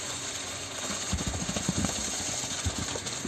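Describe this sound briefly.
Concrete pump running steadily while concrete is pushed through its delivery hose.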